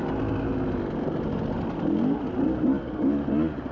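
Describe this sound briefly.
Dirt bike engine running on a trail.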